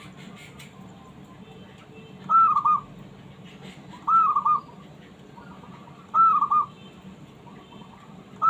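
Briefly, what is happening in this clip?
Zebra dove (perkutut) singing.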